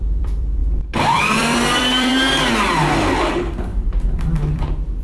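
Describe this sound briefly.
Electric blender motor switched on.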